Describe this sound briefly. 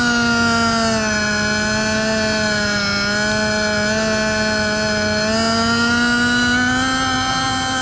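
Whine of the electric motor driving a radio-controlled model Liebherr 922 excavator as it works its boom and bucket.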